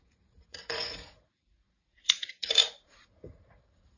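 Small metal tools handled and set down on a wooden tabletop while fastening off yarn: a soft rustle about a second in, then two sharp light clinks a little under half a second apart, from a metal crochet hook and yarn snips.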